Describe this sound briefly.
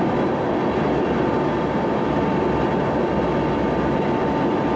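Union Pacific crude-oil unit train's covered hoppers and tank cars rolling past on curved track: a steady, loud rumble of steel wheels on rail.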